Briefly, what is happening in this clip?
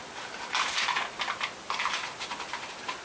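Paper coffee filter rustling and crinkling as it is pressed into a plastic filter basket, with scattered light clicks of the basket being handled.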